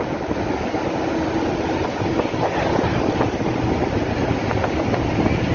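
Wind buffeting the microphone from a moving vehicle, over a low, steady engine hum.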